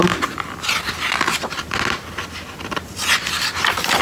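Soft paper rustling and crinkling from a hardcover picture book being handled, with a sharper crackle about halfway through and a page being turned near the end.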